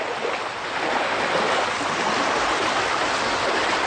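Ocean surf: a steady rush of waves that fades in from silence over about the first second.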